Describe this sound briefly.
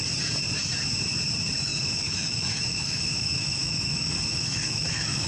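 A chorus of insects droning in steady, continuous high tones, over a low steady rumble.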